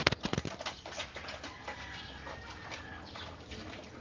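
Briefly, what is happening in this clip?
A dog splashing in a tub of water with its front paws and muzzle.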